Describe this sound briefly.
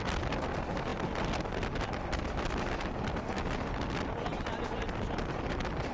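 Wind buffeting the microphone at the open door of a moving train, a steady loud rush with frequent crackles, over the running noise of the train on the rails.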